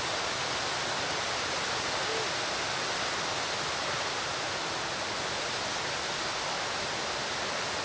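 Fountain water pouring over the rim of a large raised bowl and splashing into the basin below: a steady, even rush of water.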